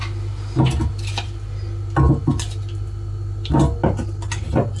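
Potato wedges set down one by one with silicone-tipped tongs onto the metal crisper plate of a Gourmia air fryer basket: about seven soft knocks, a second or so apart, some in quick pairs.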